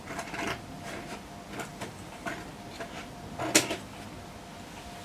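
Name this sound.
clicks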